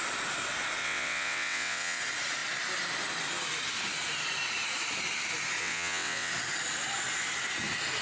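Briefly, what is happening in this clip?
Narrow-gauge steam locomotive hissing steadily as it stands.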